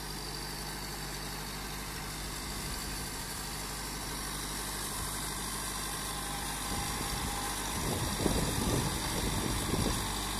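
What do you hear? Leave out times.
Kubota MU5501 tractor's four-cylinder diesel engine running steadily under load as the 4WD tractor works through deep paddy mud.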